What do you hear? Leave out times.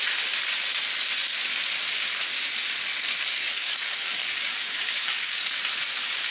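Frikadellen sizzling in fat in a frying pan: a steady frying hiss with small crackles, the patties browned on both sides and nearly done.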